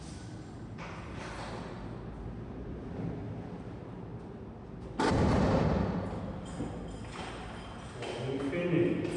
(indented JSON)
{
  "title": "Uk - Int Ambience 2 Weyland House corridor – Robsart Street SW9 London",
  "date": "2010-08-20 13:06:00",
  "description": "Urban landscape. A high tower coucil block, ovepopulated.\nRecording interior wildtracks trying to fit the busy buildings life.",
  "latitude": "51.47",
  "longitude": "-0.11",
  "timezone": "Europe/London"
}